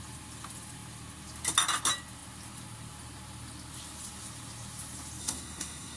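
Kitchen dishes and utensils clattering briefly about two seconds in, with a few light clinks later, over a steady low hum.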